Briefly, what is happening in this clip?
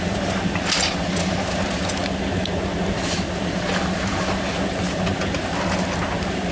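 Cabin noise inside a KTX high-speed train rolling slowly into a station: a steady low hum and rumble, broken by three sharp clicks.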